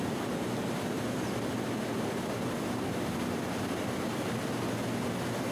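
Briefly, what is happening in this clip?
Steady rush of falling water from Maria Cristina Falls, an even, unbroken noise.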